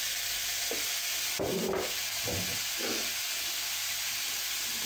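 Halved tomatoes sizzling in a hot pot, a steady hiss throughout. A few brief, louder noises come about a second and a half to three seconds in.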